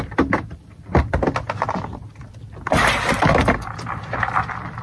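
Clicking, knocking and clattering of fishing gear being handled on a boat deck, with a brief louder rush of noise about three seconds in.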